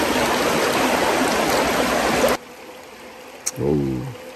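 A stream rushing steadily, cut off abruptly about two and a half seconds in. After that it is much quieter, with a single click and a brief hum of a voice near the end.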